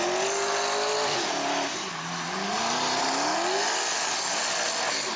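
Drift car's engine held at high revs as it slides sideways, the pitch dipping about one and a half seconds in and then climbing again, over the steady hiss and squeal of spinning rear tyres.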